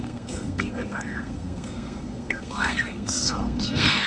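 A man whispering softly, too faint for the words to be made out, over a steady low hum.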